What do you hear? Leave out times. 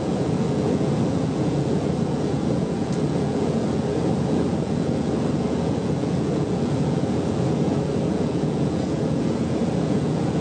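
Steady cabin noise of an Airbus A319 in flight, heard inside the cabin: a constant deep rumble of the jet engines and the rush of air past the fuselage.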